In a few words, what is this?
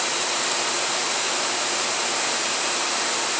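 hiss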